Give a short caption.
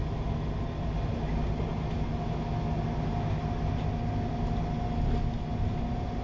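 Scania K280UB city bus heard from inside the cabin.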